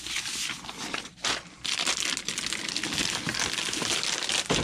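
Clear plastic wrapping crinkling and rustling as a boxed model train car in its plastic sleeve is handled and pulled out of its cardboard box. A sharp thump comes near the end.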